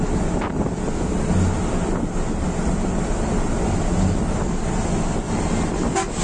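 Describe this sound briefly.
Sleeper bus engine running at cruising speed with steady road and wind noise, heard from inside the driver's cabin.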